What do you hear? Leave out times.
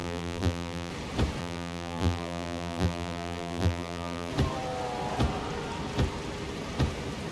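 Ambient background track.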